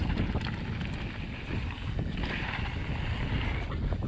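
Wind buffeting the microphone over the rumble and crunch of a hardtail mountain bike's tyres rolling fast over loose stone, with scattered clicks and rattles from stones and the bike.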